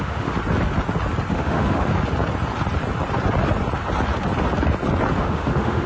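Wind buffeting the microphone of a camera moving with a group of road cyclists: a loud, steady, deep rush of noise with no clear tone.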